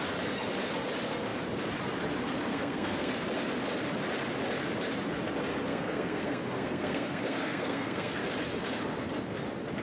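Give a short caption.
Freight cars of a loaded continuous welded rail train rolling past close by.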